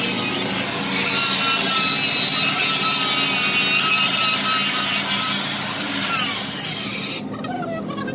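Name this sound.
metalworking tools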